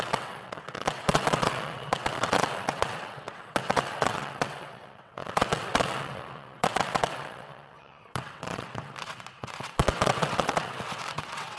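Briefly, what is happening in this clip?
Consumer fireworks going off in rapid succession: a dense, unbroken run of bangs and pops from aerial shells and fountains.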